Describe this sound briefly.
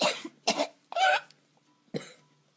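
A boy coughing in a fit: about seven short, harsh coughs at uneven intervals.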